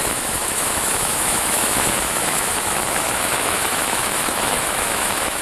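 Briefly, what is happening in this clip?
Heavy rain falling steadily, a dense even hiss of drops on roofs and wet ground.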